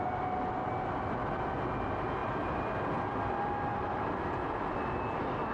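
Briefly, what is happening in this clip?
Eidan 6000 series electric train accelerating. Several whining tones from its traction motors and control equipment rise together steadily in pitch as it gathers speed, over a growing rumble of wheels on rail.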